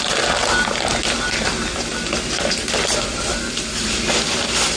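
Crinkling and crackling of a plastic bacon package being handled and its clear film peeled off the tray, in a run of short irregular crackles that is busiest in the first second.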